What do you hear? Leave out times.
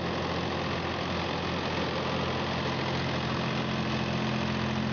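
Swaraj tractor's diesel engine running steadily under load while it drives a super seeder's rotary tiller through rice stubble.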